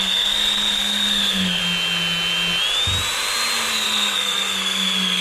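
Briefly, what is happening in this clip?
Handheld rotary tool spinning a small abrasive polishing wheel against the metal parts of an antique coffee grinder.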